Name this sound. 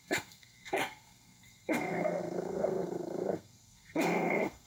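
dog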